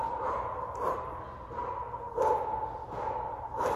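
A woman exhaling hard in short bursts, about five times, as she twists through Russian-twist crunches.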